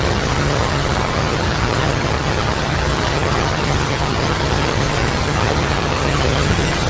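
Ocean surf and wind making a steady rushing hiss, with gusts of wind buffeting the microphone near the end.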